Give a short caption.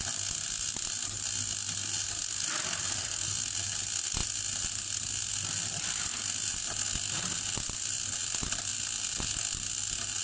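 MAG (gas metal arc) welding arc crackling and hissing steadily during a vertical-up fill pass on 12 mm steel plate, run at 16.5 volts and 3.2 metres per minute wire feed. A steady low hum runs underneath.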